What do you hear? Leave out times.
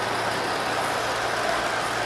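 Live steam garden-railway locomotive running, with a steady hiss of steam and exhaust.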